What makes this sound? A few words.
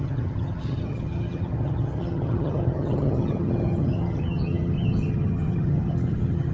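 traffic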